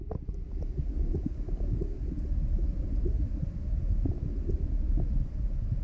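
Flowing stream water heard underwater through a submerged GoPro: a steady low rumble with small ticks and crackles scattered through it.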